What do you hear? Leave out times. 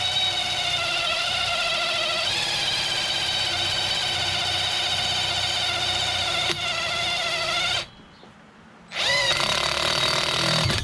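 Cordless drill boring a hole through a metal lawn-tractor pulley hub.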